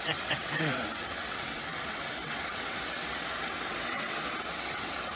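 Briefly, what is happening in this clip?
Karcher high-pressure washer running, its water jet blasting dirt off the base of a concrete-block wall as a steady hiss and motor hum.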